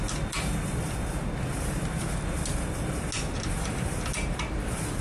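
Allen key clicking against steel hex bolts as the bolts are turned and tightened by hand: several sharp, irregularly spaced clicks over a low, steady hum.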